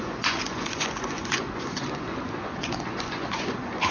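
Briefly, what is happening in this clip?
English Cocker Spaniel crunching and chewing dry dog biscuits.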